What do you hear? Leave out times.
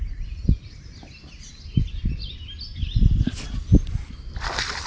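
Birds singing in short repeated chirps over faint handling bumps of the rod and spinning reel.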